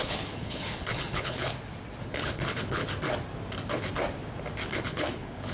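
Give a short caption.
Nail file rasping across fingernails in quick runs of short strokes with brief pauses, roughing up and blending the grown-out gel nails ahead of a fill.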